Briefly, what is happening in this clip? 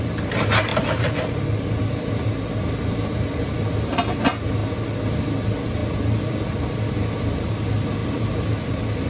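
Lamb steaks frying in a grill pan on a gas hob under a steady low rumble.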